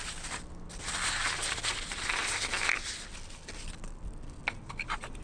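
White packing wrap crinkling and tearing as a wheel center cap is unwrapped by hand. Then a few light clicks and taps as the plastic cap is set down on the workbench and picked up.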